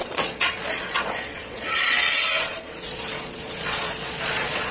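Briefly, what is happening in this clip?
Light-steel angle bar and steel ruler clinking as they are handled on a plywood sheet: a few sharp metallic clicks.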